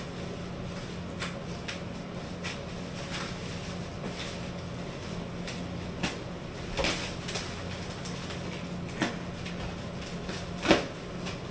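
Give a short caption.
Plastic parcel packaging being handled and pulled open.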